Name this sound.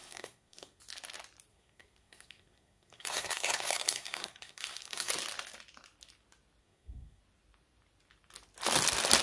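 crinkling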